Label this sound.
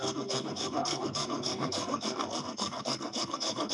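grater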